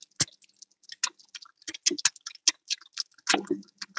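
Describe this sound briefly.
An egg frying in hot oil in a wok.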